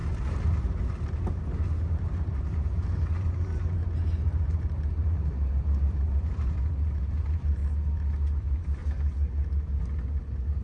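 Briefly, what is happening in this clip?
Steady low rumble inside an airliner cabin as the jet rolls along the runway after landing, from the engines and the ground roll.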